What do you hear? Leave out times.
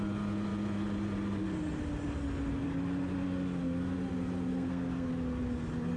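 Polaris Switchback Assault snowmobile's two-stroke engine under way, its pitch rising and falling as the throttle is worked.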